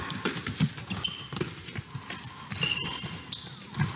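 Handballs bouncing and players' shoes stepping and squeaking on an indoor court floor: a scatter of short knocks and thuds with a few brief high squeaks.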